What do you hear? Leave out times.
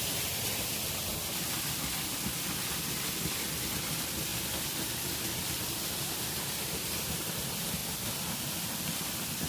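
Waterfall pouring down a rock face, heard close up: a steady hiss of falling, splashing water.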